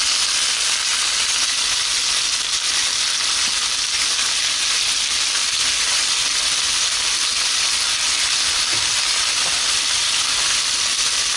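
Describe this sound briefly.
Sliced bell peppers and onions sizzling steadily in oil in a stainless steel skillet.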